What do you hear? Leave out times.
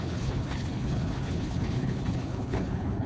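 Wire shopping cart rolling over a hard store floor: a steady low rumble from the wheels.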